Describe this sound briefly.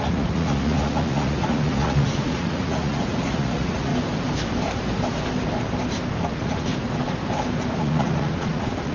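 Pen writing on notebook paper: a faint, continuous scratching with small taps as strokes start and lift. A low steady hum lies underneath.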